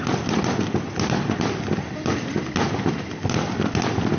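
Fireworks display: a rapid, irregular string of sharp bangs from aerial shells bursting, several a second.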